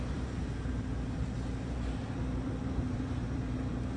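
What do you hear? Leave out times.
A vehicle engine idling, a steady low hum that holds the same pitch throughout.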